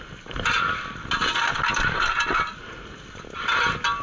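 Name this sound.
coal shovel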